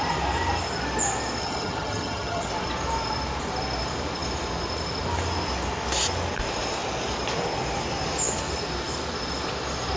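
Outdoor insects chirping in a steady high pulse about twice a second, over a faint steady high whine. Two short falling chirps sound about half a second in and again past the middle, and a single sharp click comes about two-thirds of the way through.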